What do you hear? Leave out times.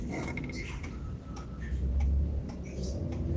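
Thomas Haller antique wall clock ticking faintly, with scattered sharper clicks as the minute hand is turned toward the hour by hand.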